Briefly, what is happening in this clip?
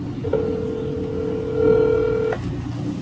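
Ringback tone of an outgoing phone call played over a phone's speaker.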